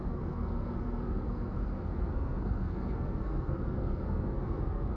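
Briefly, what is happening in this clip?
Steady road and engine noise of a car cruising at motorway speed, heard from inside the cabin: a continuous low rumble of tyres and engine.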